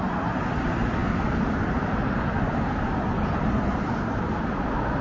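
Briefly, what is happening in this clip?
City street traffic.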